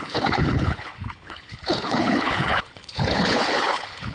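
Muddy canal water splashing and sloshing as a long-handled hook is dragged and swept through the shallows, in about three bouts.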